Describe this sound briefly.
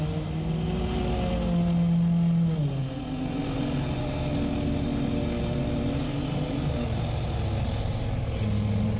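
Diesel engine of a Kato mobile crane, heard from inside its cab, running under hydraulic load as a slung bundle of steel shoring jacks is lowered.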